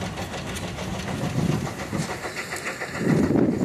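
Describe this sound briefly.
Narrow-gauge steam locomotive and coaches passing close, wheels clicking quickly and evenly over the rail joints with steam puffing.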